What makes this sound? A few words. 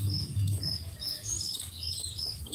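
insect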